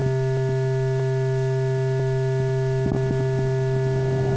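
Steady electrical hum on an old film soundtrack, a low buzz with several higher overtones, with a few faint ticks and one sharp pop about three seconds in.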